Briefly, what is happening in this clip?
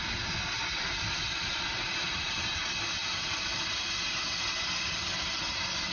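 Steam locomotive letting off steam in a steady, continuous hiss.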